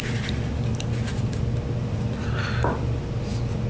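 Small tarantula vials being handled and set down on a table: a few faint plastic clicks, then a sharper knock about three seconds in as one container is put down, over a steady low hum.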